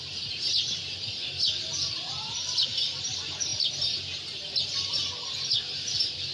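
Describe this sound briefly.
Many small birds chirping continuously in rapid, high, overlapping chirps, with occasional short whistled and gliding notes. A low steady hum runs underneath.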